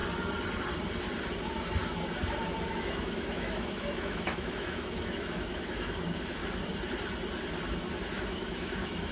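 Indesit front-loading washing machine running with a steady rumble and a faint, steady high-pitched whine.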